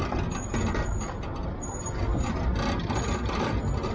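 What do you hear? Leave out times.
Concrete mixer truck driving, heard from inside the cab: a steady low engine rumble with frequent knocks and rattles as the truck bounces along.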